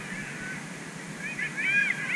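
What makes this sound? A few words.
goose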